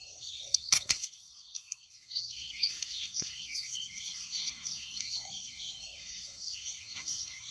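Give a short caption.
Birds chirping and calling, many at once, throughout. A few sharp snaps stand out as the loudest sounds.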